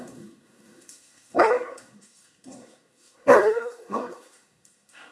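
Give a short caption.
Basset hound barking at an aerosol deodorant can: a run of loud, irregular barks.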